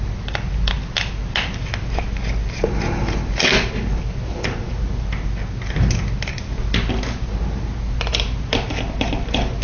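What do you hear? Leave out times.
Light scattered clicks and taps of a small screwdriver working screws out of a plastic radio-control transmitter's display board and housing.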